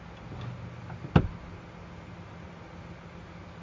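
One sharp click about one and a half seconds in from the 2007 Toyota Sienna's power sliding door latch mechanism as the door is worked by its button, tries to open and stops. This is the fault of a door that will not open on the button, blamed on the release actuator. A faint steady hum sits underneath.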